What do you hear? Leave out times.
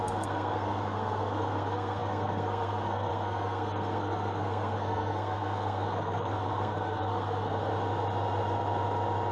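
Hafco AL-336 centre lathe running with its geared headstock, gearbox and apron turning over: a steady mechanical hum with a constant gear tone, the machine being run so the freshly changed gearbox oil circulates and its levels can be checked.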